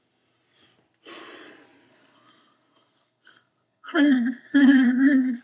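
A man's voice making drawn-out, wavering wordless sounds in two long stretches, starting about four seconds in, after a short breathy rush of noise about a second in.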